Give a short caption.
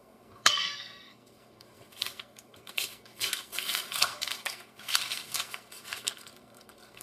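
Clinks and scrapes of a measuring cup and utensils against a stainless-steel mixing bowl.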